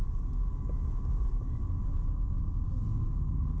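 Car cabin noise while driving: a steady low rumble of engine and road noise heard from inside the car.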